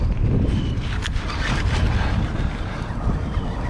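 Wind rumbling on the microphone over choppy water slapping against a plastic kayak hull, with one sharp tick about a second in.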